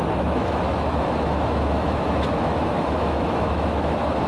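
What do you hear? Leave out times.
Steady in-flight drone and airflow rush inside a KC-135 Stratotanker during aerial refuelling, heard at the boom operator's station.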